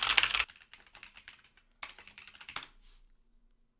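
Rapid typing on a computer keyboard: a dense run of keystrokes at the start, the loudest part, then softer scattered keys, another quick burst about two seconds in, and the typing stops about three seconds in.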